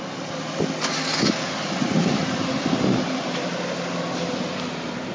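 Dongben mini pickup truck's engine idling steadily, with a few sharp clicks near the start and about one and one and a half seconds in.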